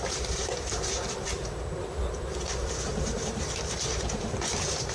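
Glossy board-game cards being handled and flipped through in the hands: soft rustles and a few light clicks at irregular moments.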